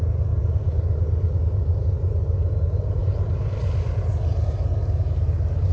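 Diesel-electric freight locomotive working as a rear distributed-power unit, pushing a long container train up a 2.5% grade. Its engine gives a steady, heavy low rumble under load.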